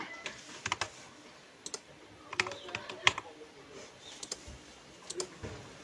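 Computer keyboard typing: scattered single keystrokes and short runs, with a few clicks, faint and spaced a second or so apart.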